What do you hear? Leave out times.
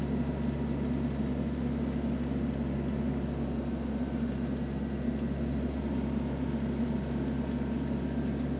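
TYM T474 tractor's diesel engine running steadily, an unchanging low drone throughout.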